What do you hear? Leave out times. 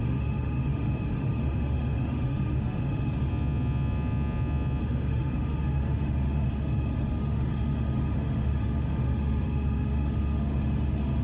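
Airbus A321 cabin noise heard from a window seat beside the wing-mounted turbofan engine in flight after takeoff: a steady, loud rush of engine and airflow with a low droning hum and several steady whining tones.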